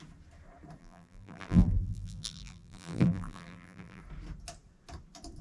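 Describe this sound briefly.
Hand tools and wires handled during car wiring work: scattered clicks and rustles of a wire crimper/stripper and wire, with a few dull thumps.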